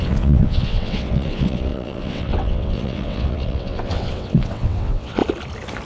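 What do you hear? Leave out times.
Water sloshing against a small boat.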